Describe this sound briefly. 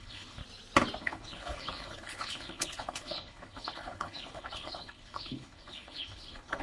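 Small birds chirping on and off, with a few sharp clicks.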